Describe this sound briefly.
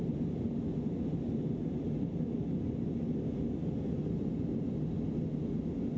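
Airbus A320 cabin noise during the climb after takeoff: a steady, low, even drone of the engines and rushing air, heard from inside the cabin by the wing.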